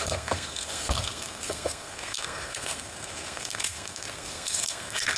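Irregular small sharp clicks and taps, about ten of them, from fingers handling the plastic housing and parts of a partly disassembled HTC Hermes (AT&T 8525) phone.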